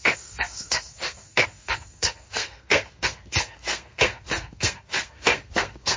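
A group of choir singers doing a breathing warm-up: short, sharp hissed exhales ('tss') in a steady rhythm of about three a second.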